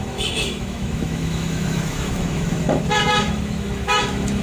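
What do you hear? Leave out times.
Vehicle horn toots.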